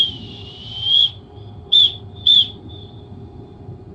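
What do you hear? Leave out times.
Drum major's whistle.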